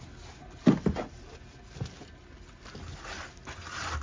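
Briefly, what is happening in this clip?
Builders' trowels scraping and packing wet mortar against the outside of a metal recessed manhole-cover tray frame, bedding it into the frame's groove.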